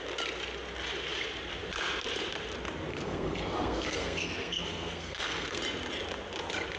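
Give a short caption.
Badminton rally: rackets striking the shuttlecock in sharp hits at irregular intervals, with court shoes squeaking on the mat as the players lunge and push off.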